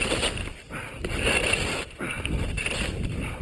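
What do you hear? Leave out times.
Skis carving and scraping over packed snow through a series of turns, with wind rushing over the helmet-mounted camera's microphone.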